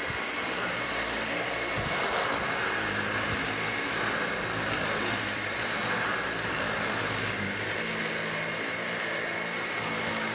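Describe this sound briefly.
Dyson Ball Animal upright vacuum cleaner running steadily with a high whine over rushing air while it is pushed back and forth over carpet and a rug.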